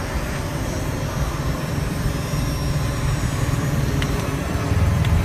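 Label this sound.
RC excavator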